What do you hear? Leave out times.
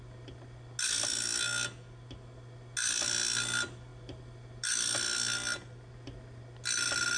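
Grinding wheel of a homemade automated bandsaw-blade sharpener grinding the blade's teeth one at a time.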